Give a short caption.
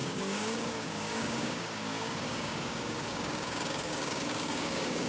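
Supercharged drag car's engine held at high revs through a burnout, its spinning rear tyres adding a dense, even roar.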